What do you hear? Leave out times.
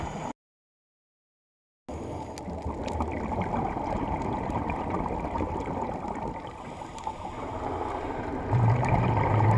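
Muffled underwater noise heard through a GoPro's waterproof housing.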